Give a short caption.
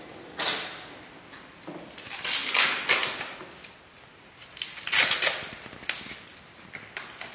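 A few short rustles and knocks of handling: plastic parts being moved and touched, with no motor running.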